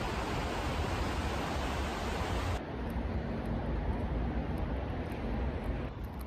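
Steady rushing outdoor noise with a strong low rumble. It changes character about two and a half seconds in and loses some of its hiss near the end.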